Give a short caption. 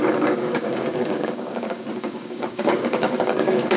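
A plastic ball rolling around the plastic track of a circular cat scratcher toy, giving a continuous rattling whirr.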